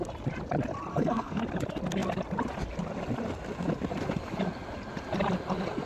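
Small irregular clicks and taps of tools and small parts being handled on a TV circuit board, over a steady background hiss.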